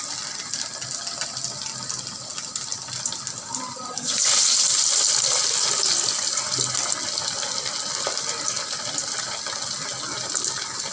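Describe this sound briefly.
Mutton keema vadas deep-frying in hot oil.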